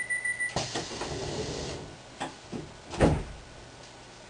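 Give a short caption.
Passenger train's door-closing warning.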